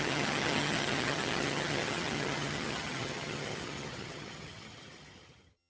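Whitewater mountain stream cascading down a narrow rock gorge: a loud, steady rush of water. It fades away over the last few seconds and cuts off just before the end.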